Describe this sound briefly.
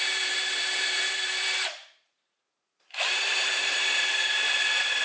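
Cordless drill running steadily at full speed with a high motor whine as its bit bores into a steel plate, starting hole centres through a bracket used as a template.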